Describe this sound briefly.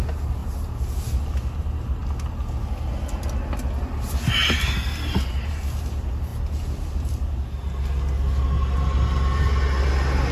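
Steady low rumble of a vehicle's engine and road noise heard from inside the cabin in slow traffic.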